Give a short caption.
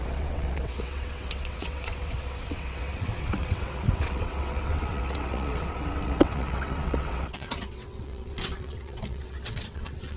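Airport apron noise: a steady low rumble of aircraft and ground equipment running.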